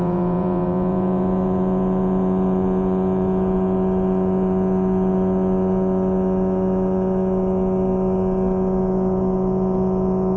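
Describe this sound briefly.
2004 Honda CBR1000RR Fireblade's inline-four engine through a Jardine titanium exhaust, cruising with a steady note.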